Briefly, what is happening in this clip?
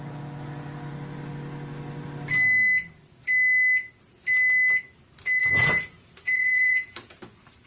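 Hamilton Beach microwave oven running with a steady hum.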